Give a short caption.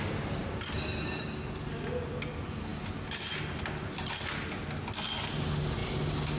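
Scattered metal clinks, taps and knocks of a tubular metal trolley frame being fitted together and bolted by hand.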